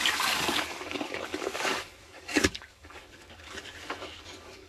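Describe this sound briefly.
Two porous bow-shaped sponges being squeezed and released by hand in a basin of sudsy Pine Plus cleaner: wet squelching and sloshing of liquid and foam, coming in several long surges.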